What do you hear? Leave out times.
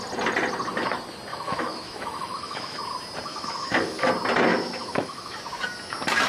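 Irregular knocks, taps and short scrapes of manual building work.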